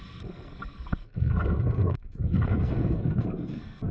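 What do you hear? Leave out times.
Scuba diver breathing through a regulator underwater: exhaled bubbles bubbling loudly past the camera housing in several bursts, with a quieter hiss from the inhale between them.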